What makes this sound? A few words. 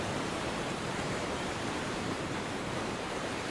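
waves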